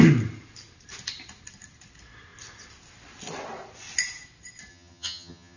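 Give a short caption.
Irregular light metallic clicks and clinks of small steel valve spring shims being picked out of a Subaru EJ25 aluminium cylinder head with a small magnet.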